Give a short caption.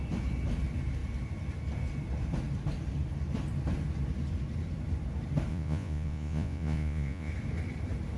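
JR 205 series electric commuter train approaching and passing close by, with a steady rumble of wheels on rail and clickety-clack over the rail joints.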